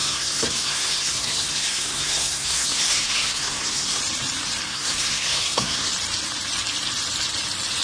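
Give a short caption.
Chicken pieces sizzling steadily in hot oil with ginger, onion and garlic in a frying pan as they are stirred, with a few light clicks of the spatula against the pan.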